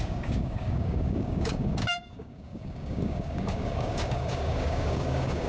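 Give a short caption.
Diesel-electric locomotive, a Vossloh Euro 4000, passing close with its engine running and its wheels clicking over the rails.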